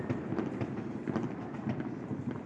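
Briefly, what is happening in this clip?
Many fireworks going off at once: a constant din of overlapping bangs and crackling.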